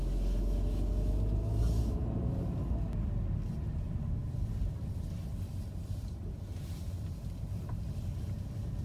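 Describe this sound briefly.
Car driving on city streets: a steady low rumble of engine and tyres.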